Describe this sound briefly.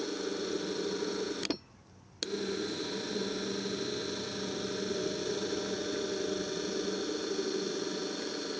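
Becker Scubadrive R200 3G tubular DC motor and gearbox running steadily on direct battery power, a hum with a higher whine over it. Its disconnected electromagnetic brake is dragging and loading the motor.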